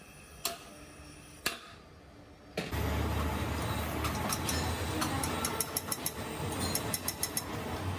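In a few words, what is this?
metal tapping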